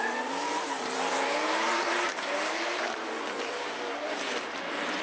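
Drift cars sliding in tandem, their engines revving up and down with rising and falling pitch while their tyres squeal under wheelspin.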